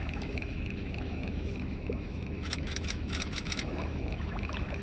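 Steady low rumble of wind on the microphone over water noise, with a run of quick, evenly spaced ticks lasting about a second midway.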